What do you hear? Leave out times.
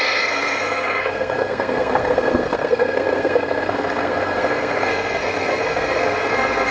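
ProtoTrak CNC lathe running, its spindle spinning as a tool turns a small metal rod.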